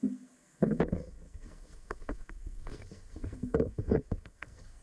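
Handling noise from the GoPro camera being picked up and moved on its mount: a dense run of close knocks, scrapes and rubbing with a heavy low rumble, starting about a second in and tapering off near the end.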